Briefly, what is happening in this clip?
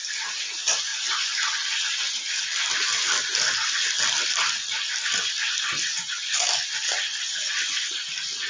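Close-miked eating sounds: wet chewing and mouth smacking, with irregular small clicks and crackles throughout.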